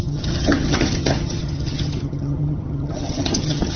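Bubble-wrap plastic packaging being handled and cut open with a box cutter, crinkling, with a few sharp clicks about a second in and again near the end.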